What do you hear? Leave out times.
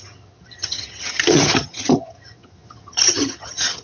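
Crisp flour-battered fried tempe gembus (tempe gembus kemul) being torn apart by hand.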